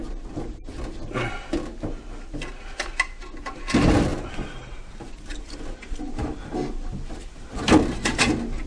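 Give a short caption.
Clicks, scrapes and rustles of hands working plastic hoses and fittings loose inside a tankless water heater.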